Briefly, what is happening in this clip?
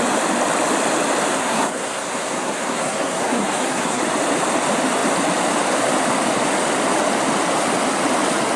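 Fast river running over shallows with slush ice drifting on it as it begins to freeze up.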